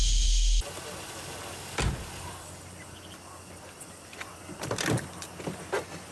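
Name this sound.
knocks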